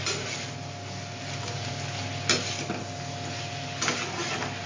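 A spatula stirring chopped vegetables in a pan, with a few sharp knocks of the spatula against the pan, over a steady low hum.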